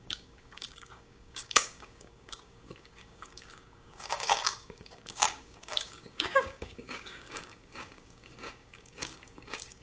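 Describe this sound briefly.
A person eating close to the microphone: French fries and a double cheeseburger bitten and chewed, with irregular wet mouth clicks and short crunches.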